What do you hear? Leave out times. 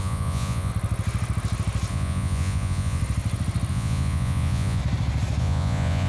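CFMOTO CForce 625 ATV's single-cylinder four-stroke engine idling steadily while the quad stands still.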